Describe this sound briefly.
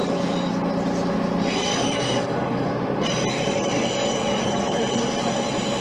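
Onboard sound of a Class 185 diesel multiple unit under way: the steady hum of its underfloor diesel engine and transmission, with wheel and rail noise and a few sharp clicks.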